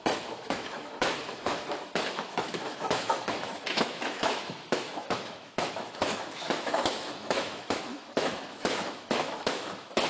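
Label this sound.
punching bag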